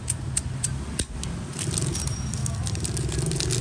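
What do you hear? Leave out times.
Steady low rumble of road traffic, with a run of sharp metallic clicks and clinks from Zippo lighters being handled.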